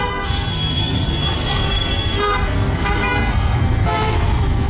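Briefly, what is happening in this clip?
Motor vehicle horns honking in jammed traffic over the steady low rumble of engines.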